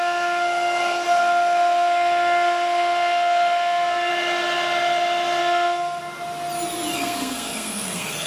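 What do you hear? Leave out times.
CNC router spindle motor running at speed with a steady high whine.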